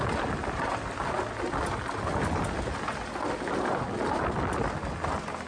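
Electric golf buggy driving over a wooden boardwalk: a continuous uneven rumble and rattle of its tyres rolling across the planks, with wind on the microphone from the open cab.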